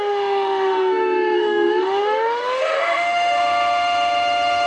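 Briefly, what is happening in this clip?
Federal Signal 3T22 three-tone outdoor warning siren sounding in Hi-Lo.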